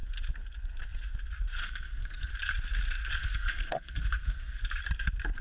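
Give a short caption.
Dense dry bamboo stalks rustling and scraping against the body and camera as someone pushes through a thicket, with frequent small snaps and knocks and a low rumble of handling on the microphone.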